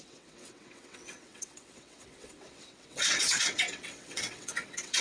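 Scratchy rustling and scuffing as a thick leather protective glove rubs and strokes against a cat's fur and face, in short irregular bursts that start about three seconds in after a quiet stretch with a few faint clicks.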